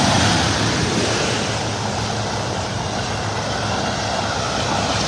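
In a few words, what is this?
waves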